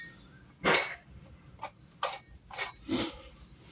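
A few faint, short clicks and rustles, spaced out and separated by quiet, from gear-lever parts being handled and set in place by hand.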